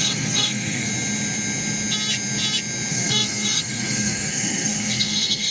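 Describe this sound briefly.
Dental laboratory handpiece spinning up to a steady high whine, its bur grinding the denture teeth in short touches to lighten heavy protrusive contacts.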